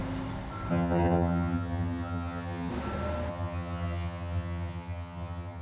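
A loud heavy bang about a second in, followed by a wheel loader's reversing alarm beeping steadily, about once every three-quarters of a second, over the low running of its engine.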